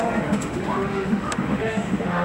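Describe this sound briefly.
Indistinct voices of people talking.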